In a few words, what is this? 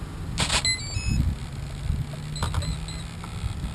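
ESC beeps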